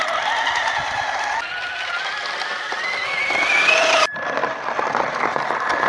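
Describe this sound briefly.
Traxxas Slash 2WD RC truck's electric motor whining.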